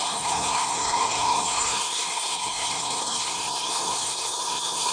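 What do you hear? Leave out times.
Stick welding (shielded metal arc) with a 3/32-inch 6010 electrode: the arc runs as a steady hiss while it lays a keyhole root pass on 2-inch Schedule 80 pipe.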